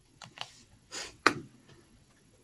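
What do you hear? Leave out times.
Typing on a computer keyboard: irregular runs of key clicks.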